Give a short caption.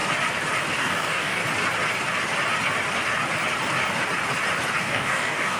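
Stone crusher plant running: a loud, steady, continuous noise of machinery and crushed stone riding on conveyor belts over their rollers.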